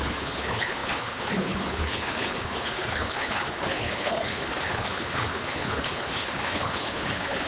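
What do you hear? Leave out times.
Steady rain: an even hiss with scattered small ticks throughout.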